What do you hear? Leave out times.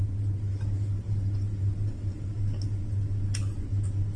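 Eating sounds.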